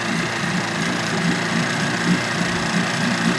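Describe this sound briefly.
Mercury 25XD two-stroke outboard motor running in a water test barrel with a buzzy, dirt-bike-like note.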